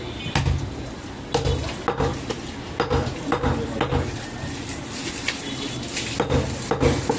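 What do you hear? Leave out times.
Butcher's steel knife clicking and knocking against a wooden chopping block while trimming fat and skin from a goat leg.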